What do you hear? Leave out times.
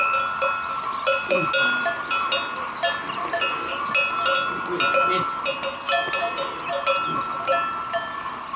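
Metal cowbells on the necks of bulls clanking and ringing unevenly as the animals shift about while they are led and yoked, with many sharp clanks over a steady ringing.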